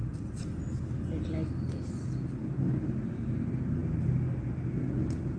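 Thin paper being folded and creased by hand, with a few short rustles, over a steady low background rumble.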